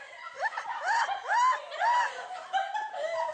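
Young women laughing, a run of short high-pitched laughs starting about half a second in, then quieter giggling.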